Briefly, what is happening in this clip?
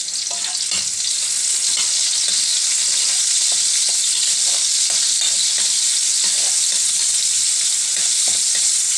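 Chopped white onions sizzling in a little cooking oil in a metal wok as they are sautéed to soften, with a spatula scraping and knocking against the wok as they are stirred.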